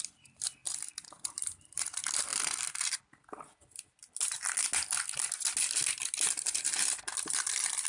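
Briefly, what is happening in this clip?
Clear plastic shrink-wrap being torn and peeled off a phone's cardboard box, crinkling and crackling.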